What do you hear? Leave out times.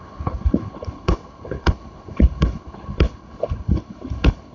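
Footsteps on a raised walkway of wooden boards and metal grating.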